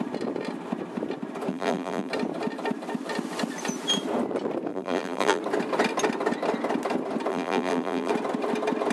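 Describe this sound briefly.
Simplex narrow-gauge locomotive's engine running with a fast, even beat.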